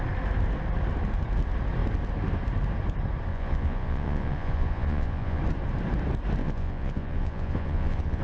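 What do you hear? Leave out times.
A car driving on a snow-covered road: steady engine drone and tyre rumble on packed snow.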